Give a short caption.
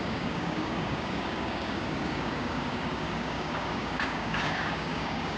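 Steady diesel engine noise from a TMS9000 truck-mounted crane lifting a concrete wall panel, mixed with passing street traffic.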